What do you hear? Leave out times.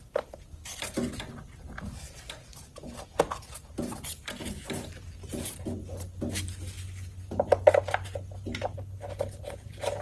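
Irregular light clicks, taps and rattles of an engine's lower timing cover and its small bolts being fitted and started by hand.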